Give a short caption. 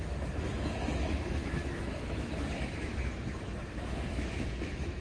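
Freight cars of a mixed manifest train (boxcars and tank cars) rolling past: a steady rumble of steel wheels on rail with repeated wheel clacks.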